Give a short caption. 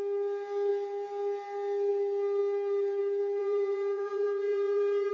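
Conch shell (shankh) blown in one long, steady, horn-like note, the call that closes an aarti.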